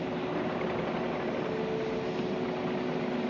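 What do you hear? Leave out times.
Yanmar mini excavator's diesel engine running steadily as the machine travels and works its hydraulics, with a few higher tones coming and going.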